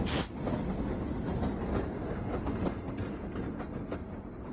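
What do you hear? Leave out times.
BNSF diesel locomotives running light, with no cars, pass close by: a heavy engine rumble with the wheels clicking over the rails.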